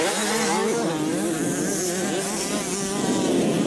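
Small 65cc two-stroke motocross bikes revving hard, their engine pitch rising and falling with the throttle.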